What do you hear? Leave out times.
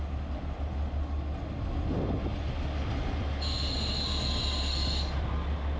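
A diesel railcar pulls into the platform with a low engine rumble, and a high squeal.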